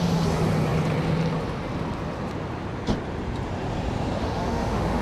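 Steady rumble of a running vehicle engine, with a low hum that fades out about one and a half seconds in and a single short click about three seconds in.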